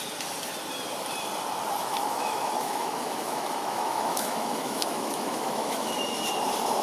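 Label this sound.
ambient noise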